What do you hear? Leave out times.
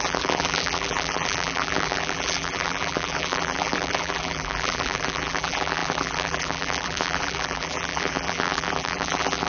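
Steady rain falling.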